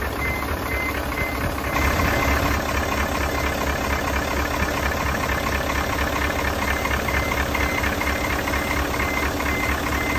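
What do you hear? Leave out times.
Mitsubishi Fuso 8DC11 V8 diesel engine idling steadily with a fast, even clatter.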